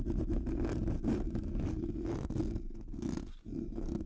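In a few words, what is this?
microphone handling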